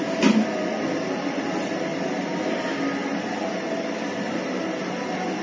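Steady hiss of a stove burner running under a pot of simmering milk vermicelli, with a single light knock about half a second in.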